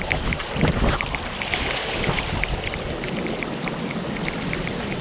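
Spinning reel being cranked to retrieve line, giving a quick, even ticking of about four or five ticks a second, over wind rumbling on the microphone.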